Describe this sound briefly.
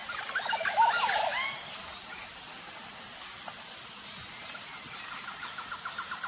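Outdoor forest ambience of birds calling over a steady, evenly pulsing high insect drone. Several birds give rapid trills and short gliding whistles.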